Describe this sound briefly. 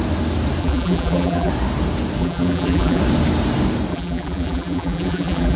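Induction hardening machine heating and quenching the raceway of a slewing bearing ring: a steady high-pitched whine over continuous machine noise.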